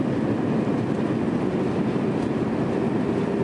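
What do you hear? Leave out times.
Steady cabin noise inside an Airbus A300 airliner on approach with flaps extended: an even, unbroken rumble of engines and airflow, heaviest in the low range.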